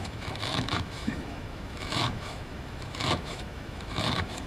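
Felting needle stabbing through yarn into a felted wool ball: four faint scratchy pokes about a second apart.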